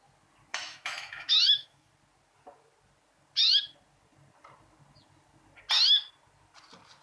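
An animal calling: three short, high-pitched calls that fall in pitch, about two seconds apart. Just before the first call come two sharp taps, the wire-mesh sieve knocked while cocoa is sifted, over a faint low hum.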